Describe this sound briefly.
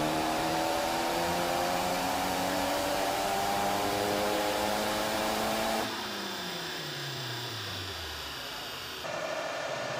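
Mitsubishi Eclipse engine making a run on a chassis dynamometer, its pitch rising steadily as it accelerates under load.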